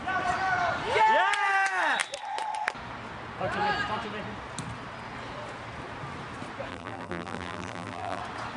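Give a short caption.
Distant shouts and calls of players in an outdoor soccer game.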